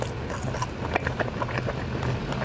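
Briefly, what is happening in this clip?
Close-miked eating sounds: chewing and moist mouth clicks, with crackles and clicks as grilled food is handled and pulled off wooden skewers with plastic-gloved fingers.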